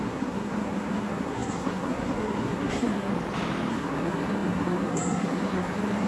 Soundscapes > Nature
A late afternoon thunderstorm recorded by my condo's deck. The audio starts off quiet with a few chirping birds, light drizzle, and thunder rumbles. Things begin to intensify at the #7:22 mark with some loud thunder. A "ground zero jump scare" thunder blast hits at the #10:07 mark. The rain starts at the #11:00 minute mark. At the #12:00 minute mark the rain intensifies and it gets very windy. Thunder is still heard but it's not as loud as that "jump scare" blast. My wind chimes can be heard at times but their sound is a bit muted from being waterlogged. The recording could have been longer but I had to stop. Wind driven rain was coming into the condo unit! Close the screen door and towel dry the affected carpet. This was recorded with my usual Zoom H6 Essential. Audio edited in AVS Audio editor.
field-recording, rain, rainstorm, thunder, thunderstorm, weather, wind